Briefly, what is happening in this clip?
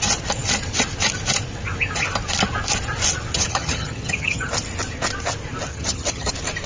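Scales being scraped off climbing perch with an iron knife blade.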